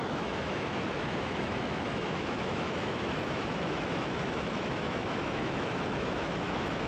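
A river rushing: a steady, even noise that does not change.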